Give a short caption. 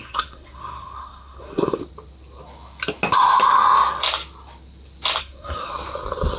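Slurping very hot chocolate off a spoon, sucking air in with it: a series of noisy slurps.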